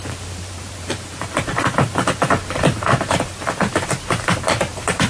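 A cat at the base of its cat tree making irregular, crisp clicks and crackles, several a second, starting about one and a half seconds in.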